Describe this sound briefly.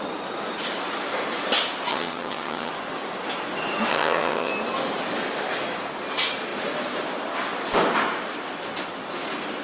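Car-factory assembly-line noise: a steady mechanical hum broken by frequent metallic clanks and knocks and short hissing bursts from tools at the line.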